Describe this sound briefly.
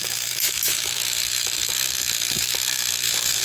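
Battery-powered Thomas & Friends toy engines running their motors against each other on plastic track: a steady high whir with clicks and rattles of plastic wheels and couplings.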